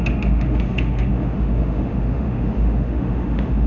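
Fiskars rotary cutter rolling across fabric on a cutting mat, making a quick run of short ticks in the first second or so, then fainter ticks under a steady low room hum.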